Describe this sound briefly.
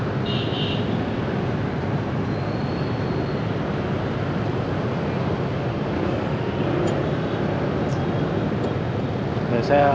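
Dense motorbike and car traffic in slow congestion, heard from a moving motorbike: a steady drone of engines and road noise.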